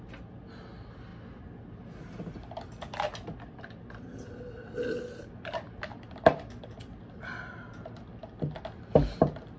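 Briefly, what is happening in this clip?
Scattered small clicks and knocks, with short throaty mouth sounds as a person drinks from a plastic cup.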